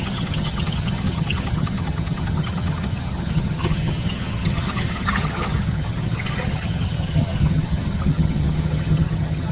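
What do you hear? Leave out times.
A steady high insect drone over a constant low rumble, with three brief sharp clicks spread through.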